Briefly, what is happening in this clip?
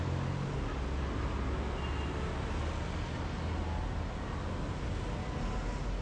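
Busy city-street traffic: a steady low rumble of bus, truck and motorcycle engines.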